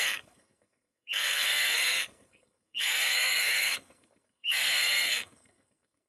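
An adult Elanus kite gives five harsh, rasping screeches, each about a second long and evenly spaced; the last runs on past the end.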